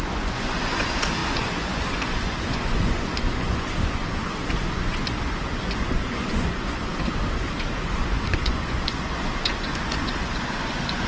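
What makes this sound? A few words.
traffic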